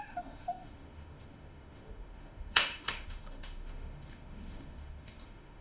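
Children eating noodles with their mouths straight from steel plates: slurping, chewing and lip-smacking noises with scattered small clicks, and one louder, sudden noisy sound about two and a half seconds in.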